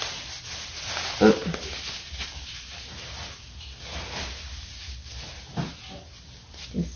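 Thin plastic grocery and produce bags rustling as they are handled and picked open.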